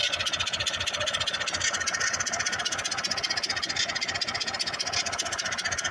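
Large Caterpillar diesel engine, running again after sitting for 20 years, idling steadily with a rapid, even exhaust beat from its open stack.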